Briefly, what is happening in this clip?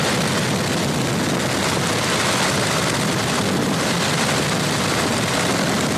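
A 1966 Cessna 150's four-cylinder Continental O-200 engine and propeller running steadily in level flight, heard from inside the cabin as an even drone with a rush of air over the airframe.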